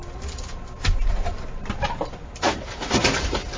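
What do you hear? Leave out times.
Foil trading-card packs being handled and ripped open: crinkling and rustling of the wrappers.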